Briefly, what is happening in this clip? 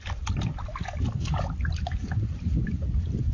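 Water trickling and splashing into a plastic tub as a soaked puppy is dunked and lifted, water streaming off its fur, with a steady low rumble underneath.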